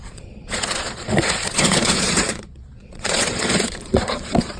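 Tissue paper crinkling as it is unfolded inside a cardboard box, in two long rustles, with one sharp knock near the end that is the loudest sound.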